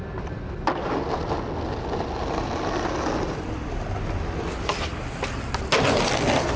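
Skateboard tricks on concrete: a sharp slap of the board landing about a second in, then the wheels rolling. Near five seconds comes a click like a pop, and about a second later a louder landing followed by loud rolling.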